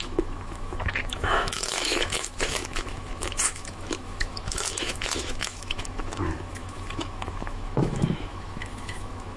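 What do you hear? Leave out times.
Close-miked eating of shellfish: shells being cracked and torn apart, with crunching, biting and chewing.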